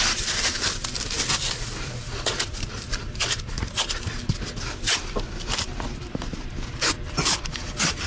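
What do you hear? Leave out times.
Masking tape being pulled off the roll, torn and pressed down, with plastic masking film handled around a vehicle window: a string of short, sharp scrapes, rips and clicks at an irregular pace.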